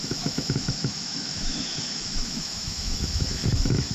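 A steady high-pitched chorus of crickets, with soft low clicks and rustles of handling close by that grow busier near the end.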